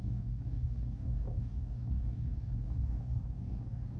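Low, steady rumble of a passing freight train.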